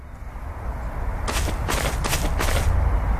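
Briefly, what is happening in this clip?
A low rumbling ambience fades in out of silence.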